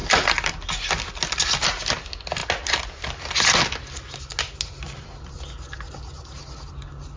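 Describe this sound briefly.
Brush-tip marker strokes scratching and scrubbing across a thin plastic sheet, with light crinkling of the plastic.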